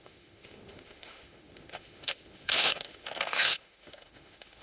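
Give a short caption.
Mountain bike ridden over a rocky, leaf-strewn singletrack: a steady rumble of tyres and the bike rattling, with scattered clicks.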